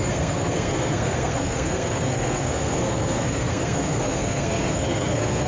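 River rapids: a steady, even rush of water over rocks.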